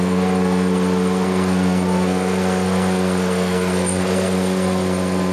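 Ventrac 4500 compact tractor running steadily while it pushes leaves with its V-blade, a constant even hum with no change in speed.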